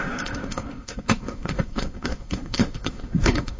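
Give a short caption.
Scattered sharp clicks, taps and scrapes of small metal screws and a metal power-supply mounting plate being handled as the screws are put in and tightened.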